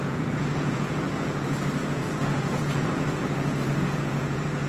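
Steady low background hum with an even hiss over it, unchanging throughout, with no distinct knocks or paper rustles.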